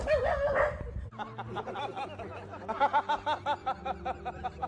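A dog gives a brief wavering cry, then a man laughs heartily in a quick run of repeated 'ha-ha-ha's that starts about a second in.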